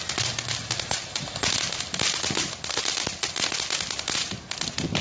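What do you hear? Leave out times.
Fireworks crackling in a dense, continuous stream of rapid pops.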